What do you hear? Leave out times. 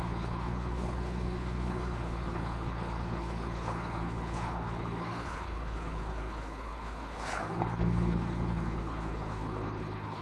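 Mazda MX-5's four-cylinder engine and stock exhaust running steadily under load, heard from outside the cabin.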